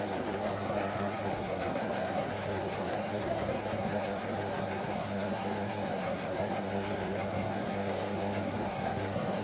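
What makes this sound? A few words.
lathe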